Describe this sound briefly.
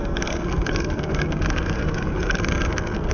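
Segway Ninebot ES4 electric scooter riding over city pavement on solid tyres: a continuous rumble and rattle of road vibration, with wind noise.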